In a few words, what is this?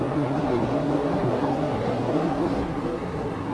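ship engine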